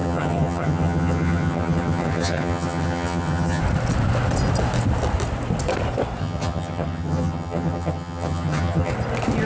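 Irregular clicks and taps of walking on pavement, footsteps and a dog's paws, over a steady low hum, with faint voices in the background.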